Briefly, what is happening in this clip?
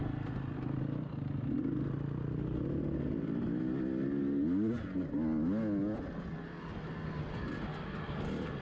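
Enduro dirt bike engine heard on board while riding a dirt trail, its revs repeatedly rising and falling as the throttle is opened and closed through the gears.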